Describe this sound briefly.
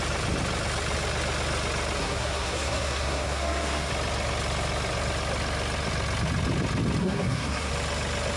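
Ford 4600 tractor's three-cylinder diesel engine idling steadily with a clattery diesel knock, with a few brief low bumps now and then.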